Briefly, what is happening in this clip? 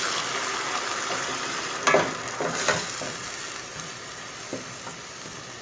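Tomato paste and onion-garlic-ginger masala sizzling in hot oil in a stainless steel pan while being stirred with a wooden spoon, the sizzle slowly growing quieter. A few light knocks of the spoon against the pan.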